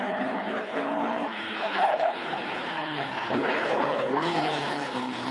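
Mk1 Ford Escort rally car's engine revving hard through a tight slalom, its pitch climbing and dropping again and again with throttle lifts and gear changes. A short tyre squeal comes about two seconds in.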